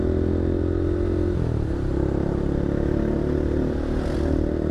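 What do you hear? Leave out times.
Single-cylinder 160cc motorcycle engine running under way.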